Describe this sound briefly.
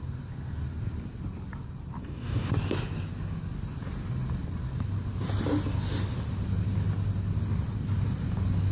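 A cricket chirping in a steady, high, pulsing trill, with a few faint knocks.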